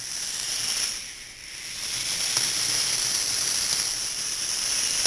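Small electric gear motors of a homemade wheeled robot running, a steady high whirring hiss that dips briefly about one and a half seconds in.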